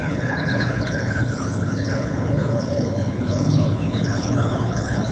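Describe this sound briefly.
Birds chirping over a steady low hum.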